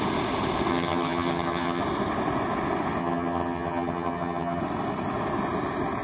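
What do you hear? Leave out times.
SVEA No.100 kerosene pressure stove's roarer burner running at full flame: a steady, even roar of vaporised fuel burning.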